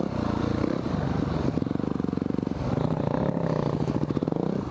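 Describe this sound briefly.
Yamaha WR250R dual-sport's single-cylinder four-stroke engine running on a dirt trail, its pitch rising and falling with the throttle, with clatter and knocks from the bike over rough ground.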